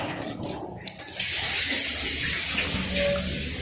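Water running from a kitchen tap into the sink, a faint steady hiss that dips briefly about a second in.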